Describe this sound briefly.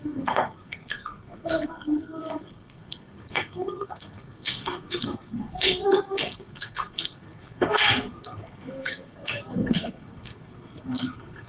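Close-miked chewing and lip smacking of a person eating chicken masala with her fingers: a string of irregular wet clicks and squelches.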